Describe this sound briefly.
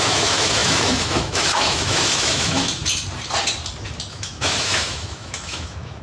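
Clear plastic wrapping crinkling and rustling in irregular bursts as gloved hands pull and unwrap it.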